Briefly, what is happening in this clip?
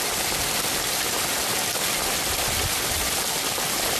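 Heavy rain falling steadily onto wet ground, an even hiss with no let-up.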